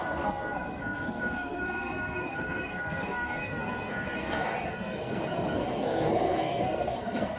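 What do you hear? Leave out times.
Norfolk Southern freight train's cars rolling steadily through a grade crossing, wheels clattering on the rails, while the crossing's warning bell keeps ringing.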